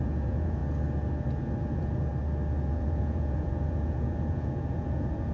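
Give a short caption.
Steady cabin drone of a Boeing 737-800 with its CFM56 jet engines running: a loud, even low rumble with a few steady engine tones and airflow hiss.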